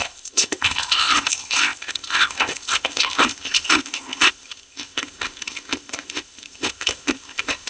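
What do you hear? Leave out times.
Close-miked wet chewing of soft raw liver: a dense run of sticky, smacking mouth clicks.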